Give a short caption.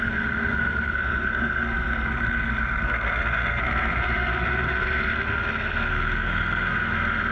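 A Victory Cross Country's V-twin engine running under way, its pitch rising and falling with the throttle through a series of curves, over a steady rush of wind.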